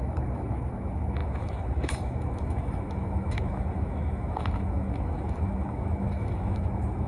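Steady low outdoor rumble, with two brief sharp clicks, about two and four seconds in.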